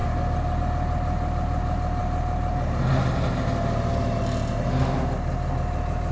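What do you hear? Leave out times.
Komatsu D85EX-15 bulldozer's six-cylinder diesel engine idling steadily.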